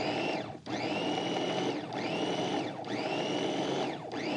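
Electric meat and vegetable grinder with a stainless steel blade, run in short pulses of about a second each, four times over. Its motor whine rises at each start and falls at each stop, over the noise of the blades chopping food in the glass bowl.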